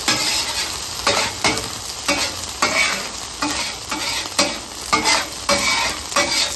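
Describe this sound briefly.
Ghee and chorizo sizzling on a hot steel flat-top griddle while a metal spatula scrapes and spreads across the cooktop.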